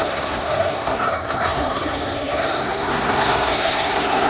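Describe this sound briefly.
Electric scooter's front hub motor whining at full power as its tire spins against concrete in a burnout, over a steady hiss of rubber scrubbing.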